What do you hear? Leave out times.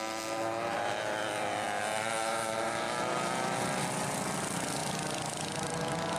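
A pack of vintage racing go-karts running flat out, several small kart engines heard at once, in a combined field of modified McCulloch MC-49 rear engines and flathead engines.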